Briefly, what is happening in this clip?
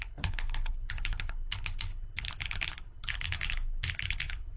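Typing on a Phoenix R1 mechanical keyboard with a brass base, ABS plate and lubed Cherry MX Black linear switches. A few single clicks come first.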